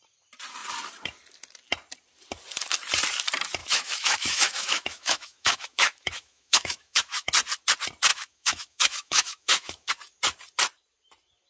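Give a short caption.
Hand tools striking at work.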